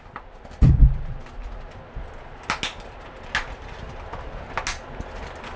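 Removable padding being pulled out of an off-road motorcycle helmet: a string of sharp clicks and snaps as it comes free, several in quick pairs, over fabric rustling. A dull knock about a second in.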